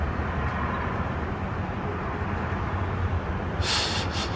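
Outdoor background noise: a steady low rumble, with a short run of sharp crackles near the end.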